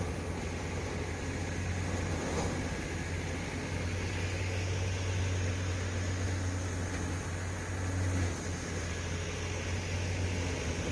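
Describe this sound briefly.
Massey Ferguson MF 385 tractor's four-cylinder diesel engine running steadily under load as it drives a wheat thresher through the PTO shaft, mixed with the thresher's whirring drum and chaff blowing out. A loud, even drone with small rises and dips in load.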